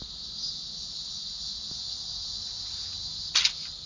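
A steady, high insect chorus of crickets. About three and a half seconds in there is one brief, sharp double clatter.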